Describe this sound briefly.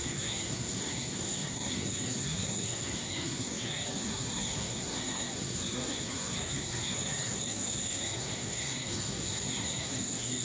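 Steady high-pitched insect chorus.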